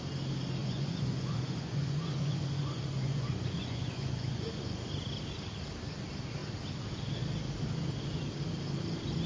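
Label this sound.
insects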